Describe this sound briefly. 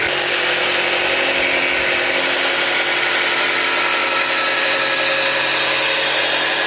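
A RYOBI cordless jigsaw with a scroll blade runs steadily, cutting a curved line through plywood.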